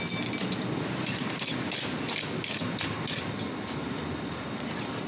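Small open fire of dry leaves and branches crackling faintly, with a quick run of about a dozen sharp crackles and snaps in the first three seconds, then fainter.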